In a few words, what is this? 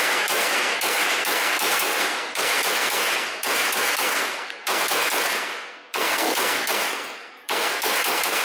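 gunshots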